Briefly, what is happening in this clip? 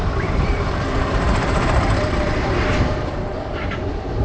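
Expedition Everest roller coaster train running along its steel track: a steady loud rumble and rattle of the wheels on the rails.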